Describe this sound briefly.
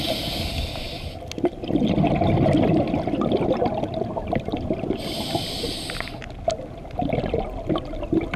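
Scuba breathing heard through a camera's underwater housing.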